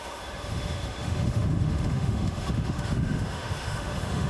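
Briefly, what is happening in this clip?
Large-scale electric RC Bell 430 model helicopter hovering: a steady whine of several pitches from its electric drive over the rotor's whoosh.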